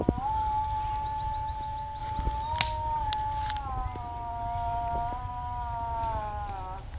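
One long, high-pitched drawn-out call or note held for about six seconds, stepping slightly up and down in pitch before falling away, with a few light knocks.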